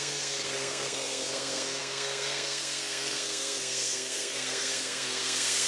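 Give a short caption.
Pulling tractor's engine, first running rough and pulsing.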